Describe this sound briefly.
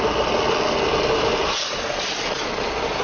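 Vintage Estrela Fitti Show toy race track: a few light plastic clicks as it is set.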